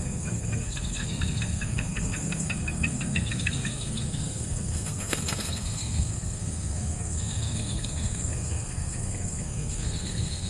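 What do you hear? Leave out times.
Riverside insects and birds.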